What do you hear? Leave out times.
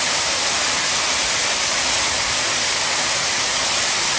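Water pouring over a fountain's cascade wall into its pool, a steady rush.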